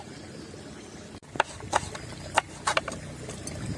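Fresh ginger being pounded with a stone pestle in a stone mortar, heard as a run of sharp, irregular knocks, about eight in the last two and a half seconds.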